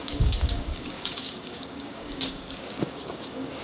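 Gloved hands pulling apart smoked beef shoulder clod on a wooden cutting board: soft handling noise of the meat with scattered small clicks, and a dull low thump about half a second in.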